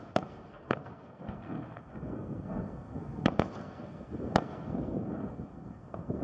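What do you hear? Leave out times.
Aerial fireworks display: many sharp bangs of bursting shells at irregular intervals, each trailing off, over a continuous low rumble of further bursts.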